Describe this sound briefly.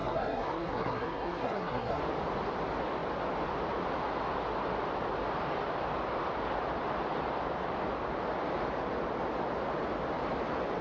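Recorded windstorm: a steady, even rushing of strong wind with no distinct gusts or breaks.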